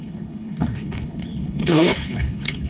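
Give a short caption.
Light clicks, taps and rattling scrapes from handling a freshly caught bass and the fishing lure on a boat deck, over a faint steady low hum.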